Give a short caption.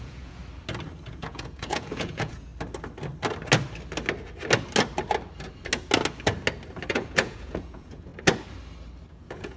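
Plastic and metal covers of a Ricoh copier being handled and fitted back on.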